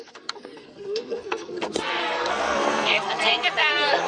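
A car driving past close by on a city street, its engine and tyre noise swelling up about halfway through and staying loud to the end, with voices of passers-by underneath.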